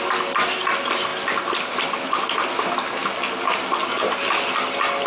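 Puppy feeding from a plastic tub on the floor: a quick run of small wet clicks from its tongue and mouth against the tub, about three or four a second.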